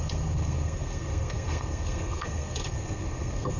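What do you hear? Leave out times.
Scattered light clicks and taps from hands and tools working at the serpentine belt and tensioner in an engine bay.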